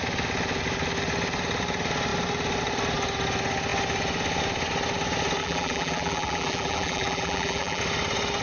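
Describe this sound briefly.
Small engine of an Iron Horse two-wheeled walk-behind motor plough running steadily as it pulls the plough through the soil.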